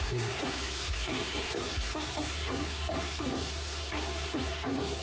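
Boneless chicken pieces and garlic sizzling in oil in a nonstick kadai, with a spatula scraping and tapping against the pan as the chicken is stirred. The strokes come about two or three a second, starting about a second in.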